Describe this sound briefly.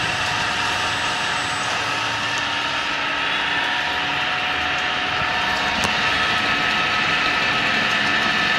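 CNC milling machine's spindle and end mill cutting a slot in a metal ring, a steady machining whine with several held tones.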